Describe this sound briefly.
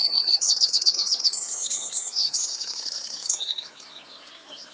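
Birds chirping and singing, with many high chirps and rapid trills following one another over a faint steady hiss.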